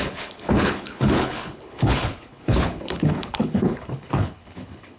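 Footsteps thudding at a walking pace, roughly two steps a second, with the knocks of a phone being carried by hand.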